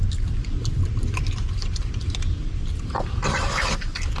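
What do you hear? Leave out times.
A raccoon chewing and crunching peanuts close up.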